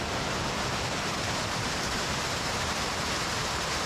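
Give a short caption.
Rushing water of a waterfall and rocky stream: a steady hiss that grows slowly louder.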